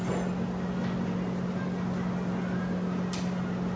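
A steady low machine hum, with two faint sharp ticks near the end.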